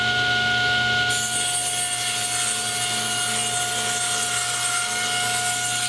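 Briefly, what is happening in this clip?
Table saw running with a steady whine while resawing quarter-sawn white oak.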